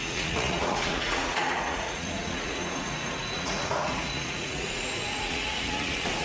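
Spinning weapons of two antweight combat robots, a drum spinner and a belt-driven vertical spinner, running with a steady high whine, one whine rising a little in pitch past halfway. A few knocks and scrapes come as the robots drive and touch.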